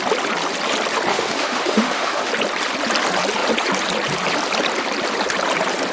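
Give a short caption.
Flush water rushing steadily along a dairy barn's manure alley and around the cows' hooves, washing the manure away.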